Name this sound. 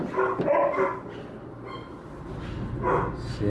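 dog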